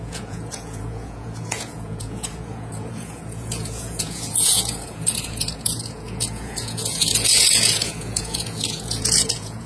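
Jewelry and a hair clip being handled close to the microphone: soft rustles and light clicks, with two louder rustling bursts about four and a half and seven and a half seconds in.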